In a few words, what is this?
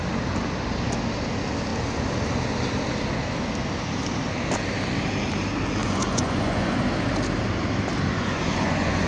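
engine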